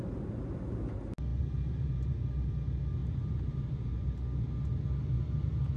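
Steady drone of engines and airflow heard inside a jet airliner's cabin in flight. It breaks off briefly about one and a half seconds in, comes back louder, and stops abruptly near the end.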